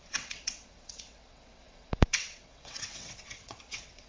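Plastic packaging of a small Magic Mixies Mixlings toy cauldron being handled while it is opened: scattered light clicks and crinkles, with one sharp click about two seconds in, the loudest, followed by a brief rustle.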